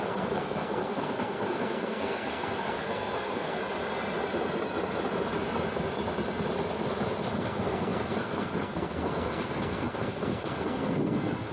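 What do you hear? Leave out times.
Freight train of open-top gondola wagons running past close by.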